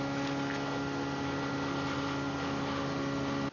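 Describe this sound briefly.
A steadily running engine, a constant hum with a clear pitch, with a few light clicks of metal parts being handled.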